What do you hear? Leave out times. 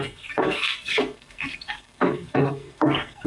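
A spatula scraping and knocking against a stone-coated nonstick frying pan as sliced hot dogs and ground pork are stirred. A few strokes come first.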